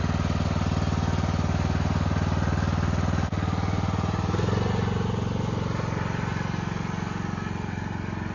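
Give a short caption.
John Deere E100 riding lawn tractor's engine running steadily as the tractor drives off and mows.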